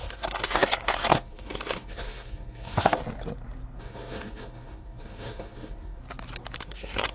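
Clear plastic shrink wrap crinkling and crackling as it is torn off a trading-card box, with irregular sharp crackles and light handling of the cardboard box and card pack.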